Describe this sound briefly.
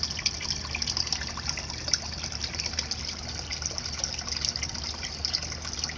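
Water from a fountain spout pouring steadily into a small fish pond, a continuous splashing trickle.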